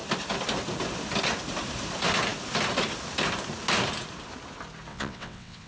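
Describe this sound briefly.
Bulldozer working stones.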